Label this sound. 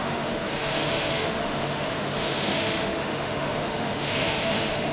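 blowing through straw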